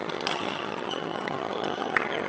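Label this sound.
table tennis ball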